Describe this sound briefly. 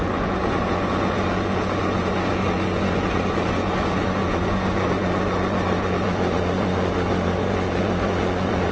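ATV engine running steadily at a constant speed while riding, with a low even drone.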